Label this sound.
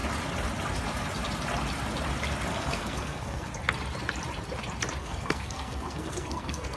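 frying food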